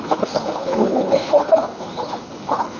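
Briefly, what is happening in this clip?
Chickens clucking and calling on and off.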